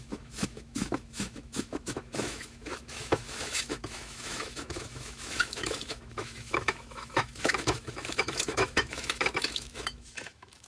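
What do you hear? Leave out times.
Slime being squeezed, kneaded and pressed by hand, with dense rapid crackling, clicking and squishing.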